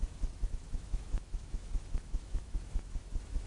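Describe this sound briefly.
Oil brush working quickly against a stretched canvas.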